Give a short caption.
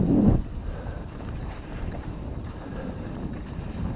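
Wind rushing over the microphone of a mountain bike's on-board camera.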